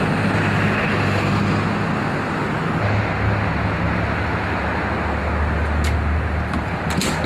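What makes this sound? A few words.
street traffic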